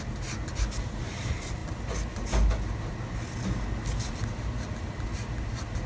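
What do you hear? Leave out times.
Graphite pencil scratching on paper in short, irregular strokes as small lines are drawn.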